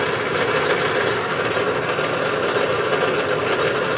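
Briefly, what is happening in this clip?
Metal lathe running with a high-speed steel bit taking a light cut on an aluminium pulley turned between centers, a steady machining noise; the cut chatters, leaving a poor finish.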